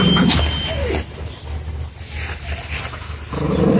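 A dog growling during rough play with puppies: a low, pulsing growl in the first half second, quieter for a couple of seconds, then another growl near the end.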